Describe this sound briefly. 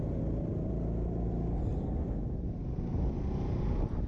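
Onboard sound of an indoor go-kart being driven round the track, its motor's pitch rising and falling with speed through the corners, over a heavy low rumble.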